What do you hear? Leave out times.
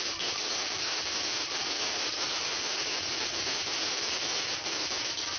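Fireworks crackling and hissing: a dense, steady hiss full of small rapid pops.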